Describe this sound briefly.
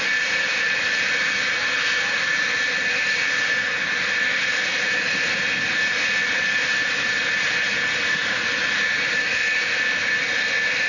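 F-4F Phantom's twin J79 turbojets idling on the ground after a cartridge start: a steady, unchanging rush with a shrill high whine on top.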